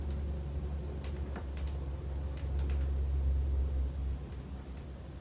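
A budgerigar husking millet seeds off a millet spray with its beak: a scatter of small, sharp clicks at irregular intervals. A steady low hum runs underneath.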